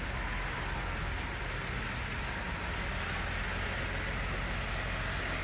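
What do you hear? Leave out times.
Several large farm tractors' diesel engines running as they drive slowly past in a line, a steady deep sound.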